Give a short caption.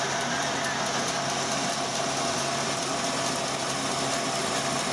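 Ruston Hornsby diesel engine running steadily under load, belt-driving a flour mill that is grinding wheat; the engine and the mill together make a loud, unbroken mechanical din.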